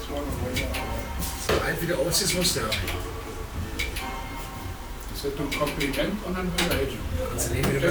Berlin, Plänterwald, S-Bahncafe - conversation
conversation of two men about this and that
Berlin, Deutschland